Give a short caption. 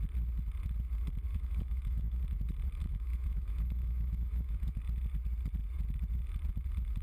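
Wind buffeting the microphone of a bike-mounted camera on a fast road-bike descent: a steady, loud low rumble.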